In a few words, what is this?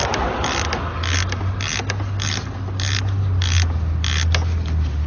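ratchet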